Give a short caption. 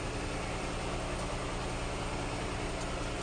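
Old tractor engine running steadily as the tractor drives along.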